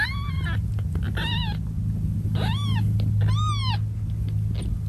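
Newborn kittens mewing: four short, high-pitched mews, each rising and falling in pitch, over a low, steady purr from the mother cat.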